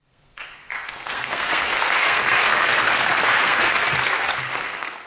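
Studio audience applause, building up over the first second or so, holding steady, and cutting off abruptly near the end.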